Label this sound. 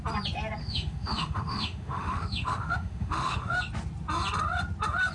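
chicken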